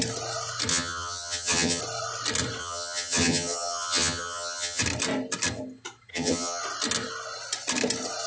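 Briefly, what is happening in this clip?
Direct-print poker-chip printer running.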